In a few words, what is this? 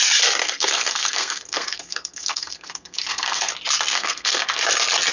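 plastic bag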